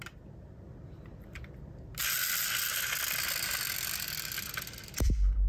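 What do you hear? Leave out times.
Diecast model cars being handled: small clicks and clacks of metal-and-plastic bodies and of doors being opened.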